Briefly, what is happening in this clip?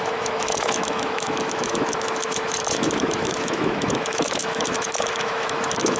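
Electric scooter riding on asphalt: a steady motor whine with rattling and sharp clicks from the scooter's frame over bumps.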